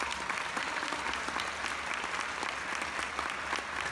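Audience applauding, a dense steady patter of many hands, with sharper, louder claps from one person close by standing out.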